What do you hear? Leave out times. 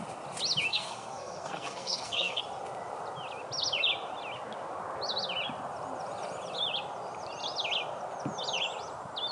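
Canoe on a flowing river.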